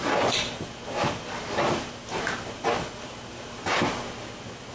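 Several short, scattered knocks and rustles of handling: a welder moving about and working his gloves and gear, with the loudest knock about four seconds in.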